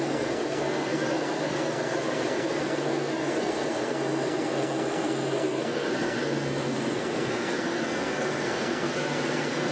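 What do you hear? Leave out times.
Steady drone of a jet training aircraft's engine and rushing air, heard from inside the cockpit.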